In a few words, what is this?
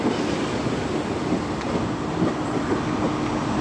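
train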